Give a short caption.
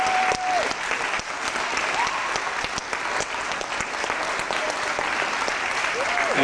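Audience applauding steadily after a concert, with several long cheers and whoops rising above the clapping.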